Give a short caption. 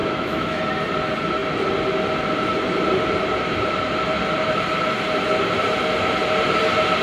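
Santiago Metro Line 6 train arriving at the platform. Its electric traction drive gives a steady whine over the running noise of the wheels, growing louder as it enters.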